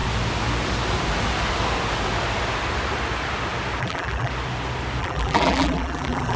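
Steady rushing noise with a low hum beneath it, and a brief short sound about five and a half seconds in.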